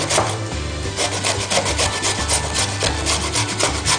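A carrot being grated by hand on a flat metal grater: quick, even rasping strokes, one after another.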